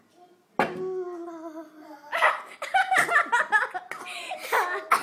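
Girls laughing. About a second in, one long drawn-out vocal sound that falls slightly in pitch, then choppy bursts of giggling and laughter from two girls.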